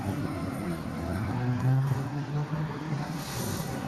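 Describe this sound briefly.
Street traffic: a steady hum of car engines and tyres.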